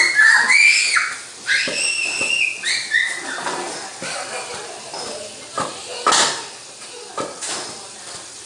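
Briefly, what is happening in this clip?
Wooden pestle pounding boiled bananas in a stainless steel pot, with dull thuds and a few sharper knocks.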